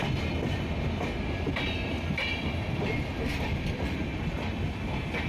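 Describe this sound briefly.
A train running on the track, with a steady rumble and wheels clicking now and then over rail joints.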